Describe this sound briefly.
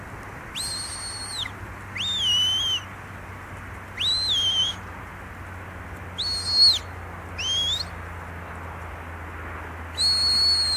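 Shepherd's whistle commands to a Border Collie working sheep. There are about seven short, high whistled blasts with gaps between them.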